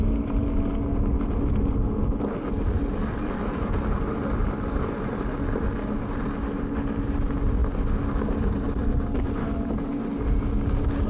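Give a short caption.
Wind buffeting the microphone and the rumble of an electric unicycle's tyre rolling over a gravel dirt road, with a steady hum underneath.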